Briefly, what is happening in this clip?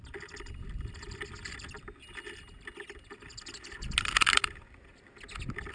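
Common redpolls flocking at a wooden platform feeder of sunflower seed, with frequent clicks and knocks of birds landing and pecking and wings fluttering close to the microphone, over gusting wind rumble on the mic.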